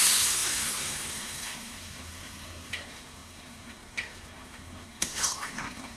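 Boiled peas and potatoes, with their hot cooking water, hit a hot kadai of fried masala: a sudden loud sizzle that dies away over about two seconds. A metal spatula then stirs and scrapes against the pan a few times.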